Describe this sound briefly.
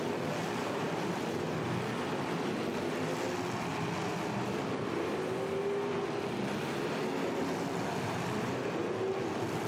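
Demolition derby car engines revving hard together in a loud, continuous din, their pitch rising and falling as the cars push against each other.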